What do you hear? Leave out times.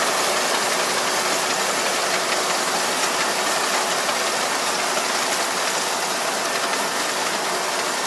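Kubota ER470 combine harvester running steadily while harvesting rice: a continuous dense mechanical clatter of engine and working mechanism, with a faint steady whine.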